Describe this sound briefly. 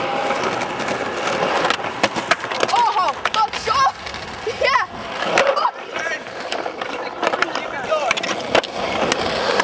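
Skateboard wheels rolling over asphalt, a steady rough rumble throughout, broken by a few sharp knocks.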